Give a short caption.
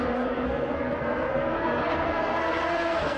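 Engines of several closed-wheel racing cars running on the track together, their notes overlapping and their pitch rising and falling as the cars accelerate, shift and pass.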